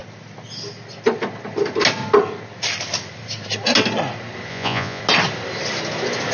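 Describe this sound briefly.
Cordless impact wrench run in short bursts, undoing the stabiliser bar mounting bolts on a Daihatsu Taruna, among scattered metal clanks and knocks from the bar and tools.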